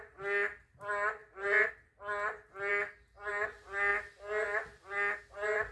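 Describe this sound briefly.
Boreal digging frogs (Kaloula borealis) calling.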